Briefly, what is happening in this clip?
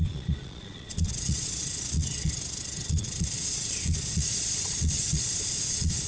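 A steady heartbeat thumps evenly throughout, over the continuous high hiss of a western diamond-backed rattlesnake's rattle.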